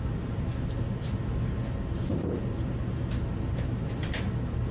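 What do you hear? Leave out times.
Steady low hum with scattered light clicks and a knock as a cordless drill's dead battery pack is swapped for a fresh one.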